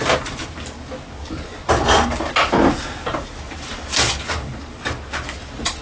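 A handful of scattered sharp clicks and knocks from parts being handled and fitted at the top of an aquarium as its air bar is screwed back into position.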